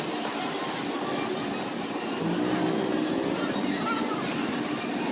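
Street traffic running steadily, with people's voices faintly in the background.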